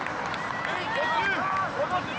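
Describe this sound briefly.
Several voices shouting and calling to each other during quadball play, short overlapping calls throughout.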